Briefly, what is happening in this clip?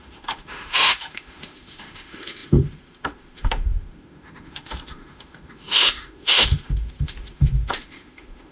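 Aerosol contact cleaner sprayed through a thin straw into an amplifier's volume potentiometer.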